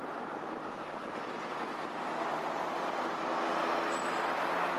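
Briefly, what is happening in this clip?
Shinkansen bullet train passing at speed on an elevated line.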